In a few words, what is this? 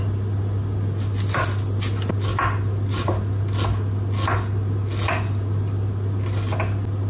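knife chopping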